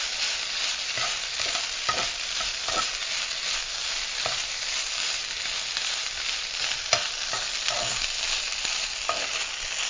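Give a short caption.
Boiled kinche (cracked grain) frying in oil in a non-stick pan, sizzling steadily while a spoon stirs and scrapes through it, with frequent small scraping ticks against the pan.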